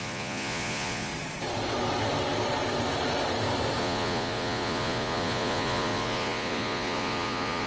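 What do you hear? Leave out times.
Twin turbofan engines of an IndiGo Airbus A320-family jet running on the runway: a steady whine with a high tone over a rushing noise.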